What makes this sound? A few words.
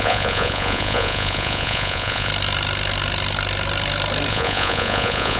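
tractor engine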